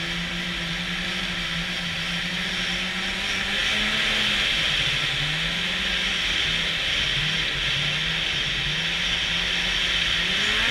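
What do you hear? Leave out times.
Snowmobile engine running along a trail.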